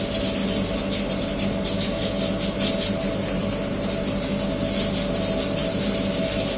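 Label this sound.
brush on paper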